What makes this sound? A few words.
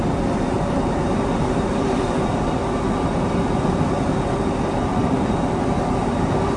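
truck engine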